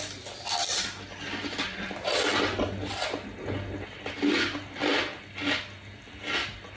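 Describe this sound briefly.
Close-up eating sounds of crunchy food.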